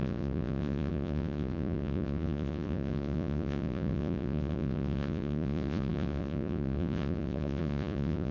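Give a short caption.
Steady road and engine noise of a car driving at cruising speed, heard from inside the cabin: an even low rumble with tyre hiss.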